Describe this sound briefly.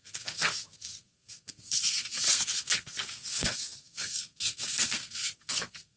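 Printed paper sheets being handled and turned over, rustling and swishing in repeated spells.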